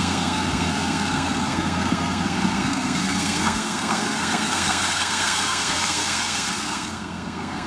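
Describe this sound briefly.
Heavy diesel engines of tracked construction machines running steadily.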